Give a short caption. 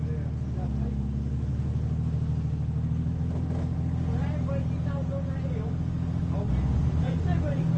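Jaguar E-Type engine running steadily at low revs.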